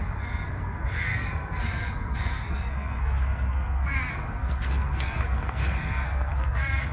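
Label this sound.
bird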